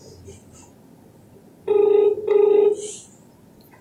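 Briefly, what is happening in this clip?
Telephone ringback tone heard over a phone's speaker.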